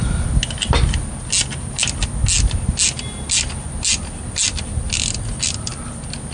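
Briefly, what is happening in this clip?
Scattered sharp plastic clicks and rattles of a wiring-harness connector being handled and fitted to a replacement airbag sensor, over a steady low rumble.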